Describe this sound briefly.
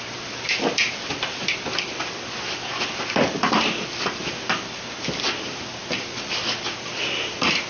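Irregular clicks and knocks of a hollow clear plastic ball toy being nosed and bumped by a puppy.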